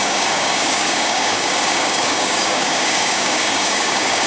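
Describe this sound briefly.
Cessna 172's piston engine and propeller running steadily, heard from inside the cabin with airflow noise, on final approach.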